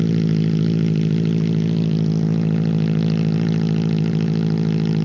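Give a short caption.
Benelli 600 inline-four motorcycle engine running loud at a steady engine speed, its pitch held level rather than revving.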